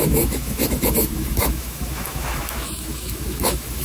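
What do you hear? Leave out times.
Fountain pen nib scratching faintly across notebook paper in short handwriting strokes, with a few light ticks.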